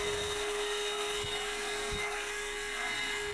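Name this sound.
vacuum cleaner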